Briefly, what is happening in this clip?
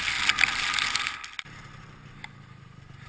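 Ski-Doo Tundra snowmobile's two-stroke engine running steadily with some scraping and clattering.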